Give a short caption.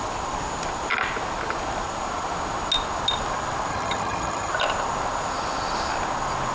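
Metallic clicks and clacks of a Savage Model 10 bolt-action rifle being worked between shots.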